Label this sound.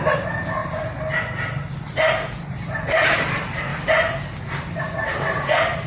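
dog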